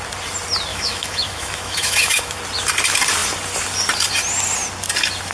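Hay and straw rustling and crackling in a few short spells, the loudest about two seconds in, with small birds chirping faintly in the background.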